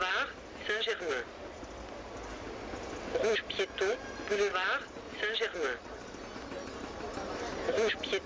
machine bd St-Germain RadioFreeRobots
Paris, France